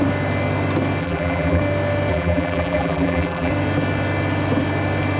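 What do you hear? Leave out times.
A large engine running steadily under load, its low drone holding even.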